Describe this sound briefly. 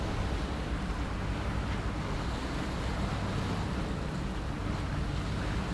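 Steady low drone of a tugboat's diesel engine pushing a loaded barge, heard from shore under wind rumbling on the microphone and the wash of water.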